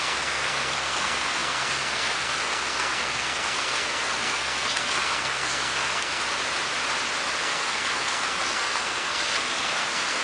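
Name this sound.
rain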